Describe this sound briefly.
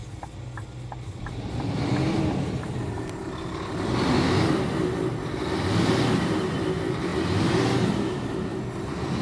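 Scania R490 truck's inline-six diesel engine idling steadily with a regular light ticking.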